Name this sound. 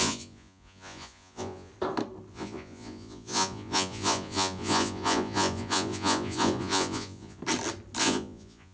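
screwdriver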